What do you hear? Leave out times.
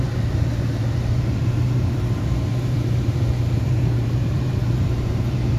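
Interior noise of a moving GO Transit bilevel passenger coach: a steady low hum over an even rumble that doesn't change.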